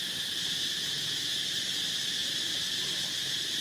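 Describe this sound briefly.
Steady, high-pitched drone of an insect chorus, unbroken and even.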